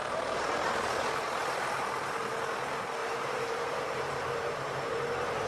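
Farm tractor's diesel engine running steadily close by, a continuous engine drone with a held hum.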